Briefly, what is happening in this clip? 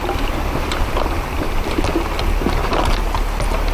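Mountain bike rolling over gravel and grass: a steady rushing tyre noise with scattered rattles and knocks as the bike goes over bumps.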